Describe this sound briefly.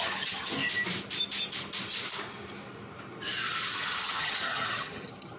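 Metal fork and spoon clicking and scraping against a ceramic pasta plate as spaghetti is twirled.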